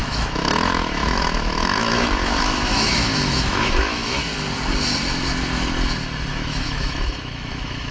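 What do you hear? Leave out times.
Motocross bike engine at racing speed, revving up and dropping back again and again as the rider shifts gears and rolls off the throttle, with a rushing noise under it.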